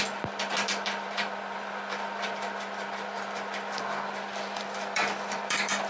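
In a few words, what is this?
hand tools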